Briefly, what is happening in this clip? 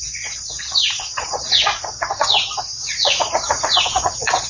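Birds chirping.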